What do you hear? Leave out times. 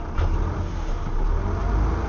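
Interior sound of a Dennis Trident double-decker bus with a Plaxton President body on the move: the engine and drivetrain run with a low hum, and their pitch rises and falls several times as the bus pulls away, accelerates and slows.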